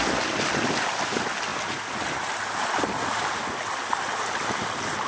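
Steady wash of water and small waves around a sailboat, with wind.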